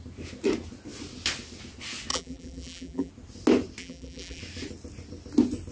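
Thin plastic water bottle crinkling and clicking as it is handled and a heated screwdriver tip is pressed into it to melt holes: about six short, sharp clicks spread out, the loudest about halfway.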